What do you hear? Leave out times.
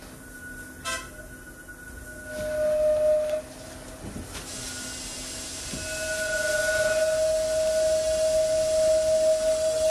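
Blackpool Centenary tram squealing as it runs, heard from inside the car. A loud, steady high squeal on two pitches fades and returns several times over the tram's running noise.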